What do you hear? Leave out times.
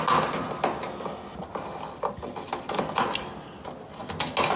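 A kerosene heater's metal fuel cap and its bead chain clicking and jingling against the tank as the cap is worked onto the filler opening to find where it drops into the threads.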